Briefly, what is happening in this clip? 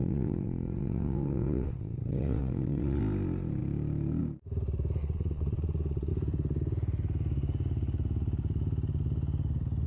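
Dirt bike engines revving and running through rough woodland trail riding, with the pitch rising and falling as the throttle is worked.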